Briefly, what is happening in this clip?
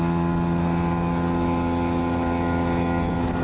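Diesel freight locomotive's horn blowing long blasts as it approaches a grade crossing.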